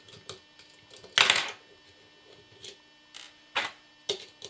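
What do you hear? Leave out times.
Small screwdriver backing out the three tiny screws of an Apple Mighty Mouse's scroll ball assembly: scattered clicks and light scrapes of metal on the screws and the plastic housing, over a steady electrical hum.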